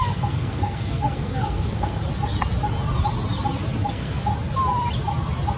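Birds calling: one repeats a short low note evenly, about four times a second, while others give a few scattered curved chirps, over a steady low outdoor rumble.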